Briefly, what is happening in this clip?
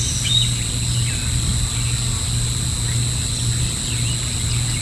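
Steady outdoor background with a constant low electrical hum and faint scattered high chirps.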